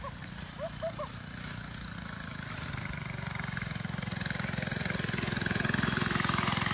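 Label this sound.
mini bike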